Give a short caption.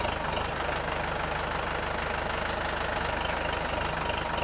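Loader engine running steadily under load as the bucket slowly lifts a small pickup truck by a chain.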